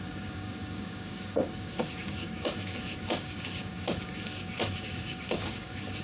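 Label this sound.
paintbrush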